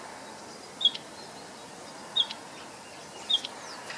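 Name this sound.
bluethroat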